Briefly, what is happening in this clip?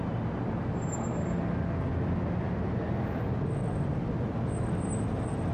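City street traffic: a steady wash of car and engine noise.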